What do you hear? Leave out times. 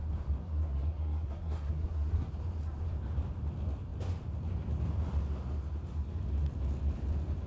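KTM-19 tram running along the line, heard from inside the car: a steady low rumble of the running gear on the rails, with a few sharp knocks.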